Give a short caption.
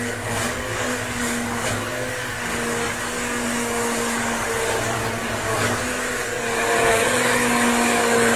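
Hand-held immersion blender running steadily in a pot of cooked leek and potato soup, puréeing the soft vegetables.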